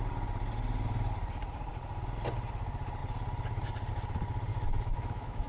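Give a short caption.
Motorcycle engine running at low speed while riding over a rough dirt track.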